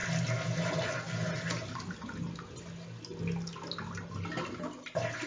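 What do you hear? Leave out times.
Toilet flushing with the tank lid off.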